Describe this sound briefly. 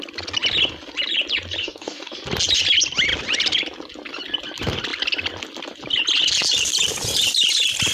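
A flock of budgerigars chattering and chirping while they feed, with many small clicks as beaks peck at seed.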